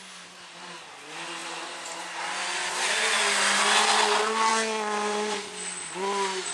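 Opel Adam rally car at full speed on a tarmac stage, its engine growing louder as it approaches and loudest as it passes close, about four seconds in. The engine note then drops in pitch as the car goes by, and rises briefly again near the end.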